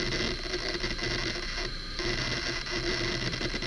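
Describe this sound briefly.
Hitachi Ultrastar DK32EJ-36NC hard drive spinning with a steady high whine while its heads seek and read as Windows loads.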